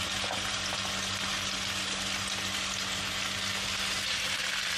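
Vegetables sizzling in hot oil in a stainless steel wok, with light clicks as green-vegetable stems drop in. About four seconds in, a spatula starts stirring and the sizzle grows louder. A steady low hum runs underneath.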